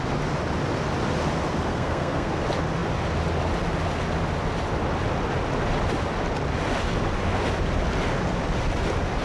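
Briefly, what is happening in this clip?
Outboard engines of center-console fishing boats running through an inlet, under the rush of wake and surf and wind on the microphone.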